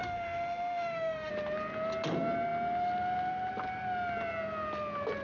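Police car siren wailing in a slow, shallow rise and fall. A sharp knock comes about two seconds in.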